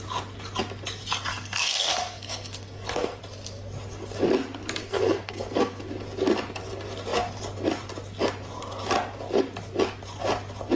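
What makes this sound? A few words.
ice chewing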